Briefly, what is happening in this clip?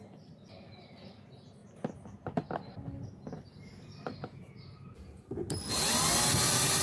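Electric drive motor running a miniature gear pump on a homemade PVC hydraulic rig.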